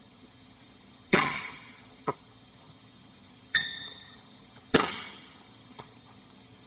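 A basketball's sharp impacts echoing in a gym: a loud smack about one and a half seconds in, a smaller knock, and the loudest smack about five seconds in as the ball is caught in both hands. A short sneaker squeak on the hardwood comes just before the catch.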